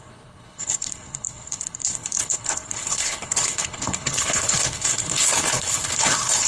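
Crisp crinkling and rustling of a scrapbooking paper pack and its wrapping being handled and opened. It starts about half a second in as scattered small crackles and grows louder and busier toward the end.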